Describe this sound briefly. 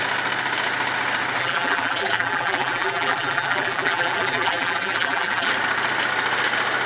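Diesel engine of a Shifeng SF350L mini tractor running steadily under load, with a knocking diesel clatter, while it drives a 1.4 m rotary tiller through the soil.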